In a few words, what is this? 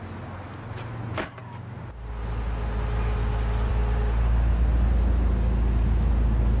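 vehicle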